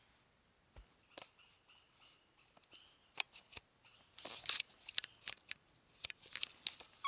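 Crackling steps through twigs and forest litter. Near the end a hand-held elk bugle call starts a loud, clear pitched note: the opening of an imitation bull elk bugle.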